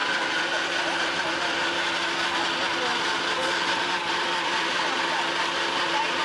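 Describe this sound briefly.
Electric-motor-driven feed pellet mill running steadily under load, pressing out feed pellets, its motor and die making an even mechanical drone with steady tones.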